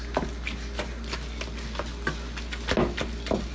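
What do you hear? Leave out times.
A wooden spatula chopping and smashing raw ground beef in a frying pan, knocking against the pan. It starts as light, scattered taps.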